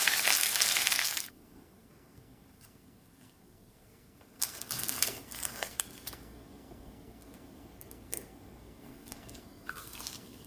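Crispy chicken karaage crackling loudly for about two seconds, then cutting off sharply. After that only a few faint scattered clicks and knocks are heard.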